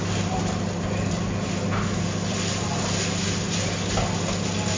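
Microwave oven running: a steady low electrical hum under a faint even whir.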